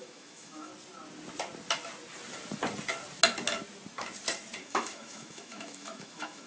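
A string of irregular sharp clicks and clinks of small hard objects knocking together. They are busiest and loudest between about one and a half and five seconds in, then thin out.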